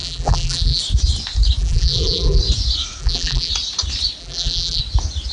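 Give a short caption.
Small birds chirping steadily throughout.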